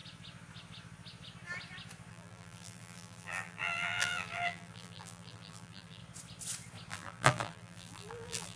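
A rooster crows once, a call of a little over a second midway through, with small birds chirping and a steady low hum behind it. Near the end a single sharp knock as the red plastic bucket is set down on the ground.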